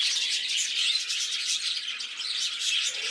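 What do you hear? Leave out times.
A flock of budgerigars chattering and warbling without a break: a dense, steady, high twittering of many birds at once.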